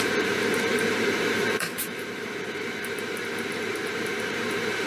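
Steady fan-like background hum at the workbench, with one sharp click a little under two seconds in and a few faint light ticks after it, as a new capacitor is soldered onto the circuit board.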